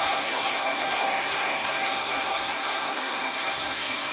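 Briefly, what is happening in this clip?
CNC router spindle milling a bamboo panel, with a vacuum hose sucking away the chips beside the cutter: a loud, steady mix of spindle whine, cutting noise and rushing air.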